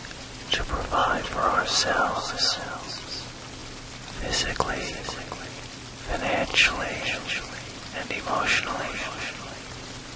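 Soft whispering voice in four short phrases over a steady recorded rain sound, with a faint low steady tone of the isochronic beat beneath.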